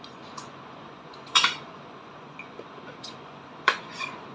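A metal spoon clinks against a small stainless-steel bowl while someone eats, with two sharp clinks about two seconds apart and a few faint taps between them.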